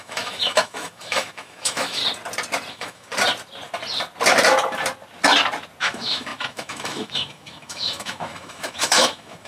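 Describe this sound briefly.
A litter of German shepherd puppies eating from stainless steel bowls: a steady scatter of irregular clicks and clatters of muzzles, food and metal bowls.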